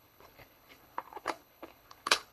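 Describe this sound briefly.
Scattered sharp clicks and taps of square resin diamond-painting drills and tools being handled, about six in all.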